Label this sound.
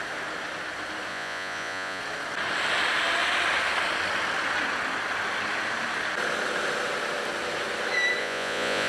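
traffic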